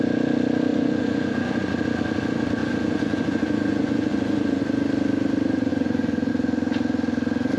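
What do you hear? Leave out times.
Dirt bike engine running on the move, pulling up through the gears several times, its pitch climbing and dropping with each shift, with steadier cruising in between.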